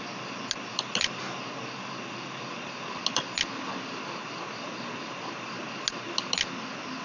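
Computer mouse buttons clicking, in three quick clusters of sharp clicks about a second, three and six seconds in, over a faint steady hiss.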